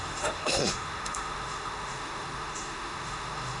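A man coughs once, shortly, a little under a second in, over a faint steady low hum of room noise.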